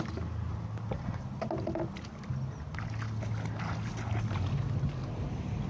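Shallow muddy water sloshing and splashing as a fishing net is handled by hand and feet wade through the mud, over a steady low rumble. A few short sharp splashes stand out, the loudest about one and a half seconds in.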